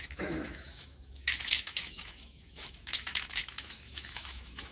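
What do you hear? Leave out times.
Aerosol spray-paint can hissing in many short bursts as engine paint is sprayed onto a big-block engine, over a steady low rumble.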